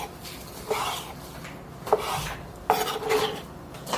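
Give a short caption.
Chef's knife slicing raw liver on a wooden cutting board.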